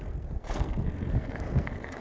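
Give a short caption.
Trek Marlin 6 hardtail mountain bike rolling down a gravel trail: a continuous rumble of tyres on loose gravel, with many short rattles and knocks from the bike over bumps.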